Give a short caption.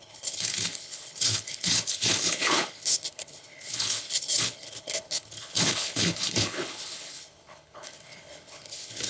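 Large kitchen knife chopping a pile of amaranth leaves and stems on a plastic cutting board, in runs of quick strokes with short pauses between them.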